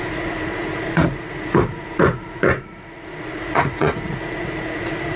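A wooden hammer gives gentle taps to a letter stamp on dampened leather: four quick taps, a short pause, two more, and one last lighter tap near the end.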